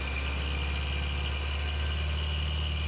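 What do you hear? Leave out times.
Isuzu Giga truck's diesel engine running through an aftermarket 'knalpot cung' muffler: the throttle is blipped up and down several times.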